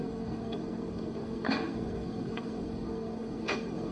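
Small handling clicks at a sewing machine while thread is worked through the needle's eye: two short, sharp clicks about two seconds apart, over a steady low hum.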